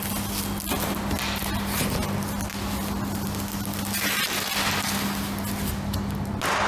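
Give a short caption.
Plastic sheeting crinkling and crackling as it is moved against a body, with scattered sharp clicks.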